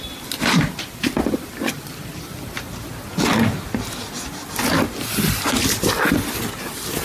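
Packing tape ripping and cardboard flaps being torn open on a parcel, in several short, harsh pulls.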